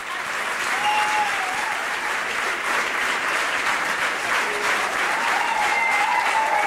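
Theatre audience applauding at a curtain call. The clapping breaks out suddenly and holds dense and steady.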